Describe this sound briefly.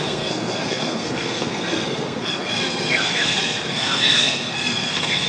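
Outdoor ambience with a steady background hiss.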